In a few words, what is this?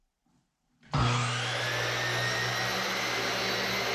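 miter saw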